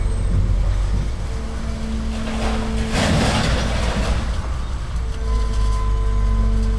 Maribor, Tezno, Ledina - scrapyard
scrapyard ambience, big machines are moving tons of metal
(SD702, DPA4060)
Maribor, Slovenia, 28 May 2012